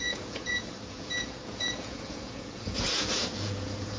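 Electric glass-top cooker's touch controls beeping four short times, then a low steady hum starting as the cooker switches on. Just before the hum there is a short rustling bump of handling.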